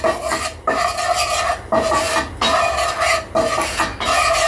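A utensil scraping and stirring a thick masala of chilli, coriander and turmeric powder in a little oil in a pan, in repeated rasping strokes about once a second with a slight ring from the pan.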